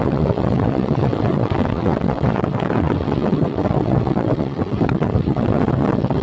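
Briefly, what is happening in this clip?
Passenger train running at speed, heard from an open coach doorway: a steady rumble of wheels on the rails with many small irregular knocks, and wind buffeting the microphone.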